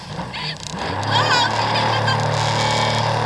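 Jet ski engine catching about half a second in and then idling steadily with a low, even hum. A few short high squeaky calls sound over it.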